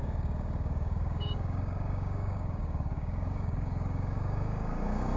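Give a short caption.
TVS Apache RR 310's single-cylinder engine running steadily at highway cruising speed, heard from the bike itself.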